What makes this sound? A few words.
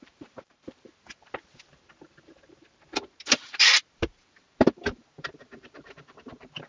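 wood scraping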